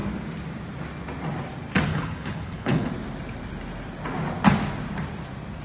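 Plastic paint buckets being handled off a truck bed and set down on a concrete floor: five or six separate thuds and knocks, irregularly spaced a second or two apart.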